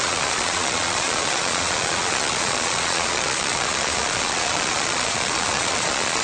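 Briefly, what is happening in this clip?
Kapuzbaşı waterfall: falling water making a loud, steady rush of noise.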